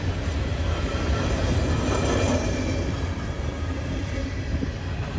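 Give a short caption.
Freight train of covered hopper cars rolling past close by.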